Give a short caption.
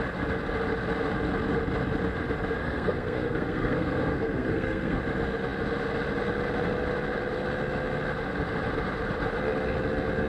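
Kawasaki ER-6n's parallel-twin engine running at steady riding revs, its pitch rising and falling gently with the throttle through the bends.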